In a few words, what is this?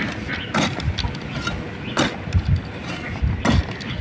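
chopping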